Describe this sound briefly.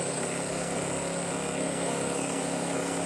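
Tecumseh single-cylinder engine of a Craftsman 522 two-stage snowblower running steadily, now that its carburetor has been cleaned.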